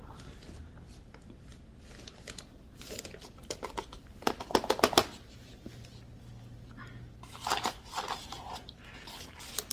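Cardboard packaging being handled, crinkling and crackling in a few short bursts, the busiest about halfway through.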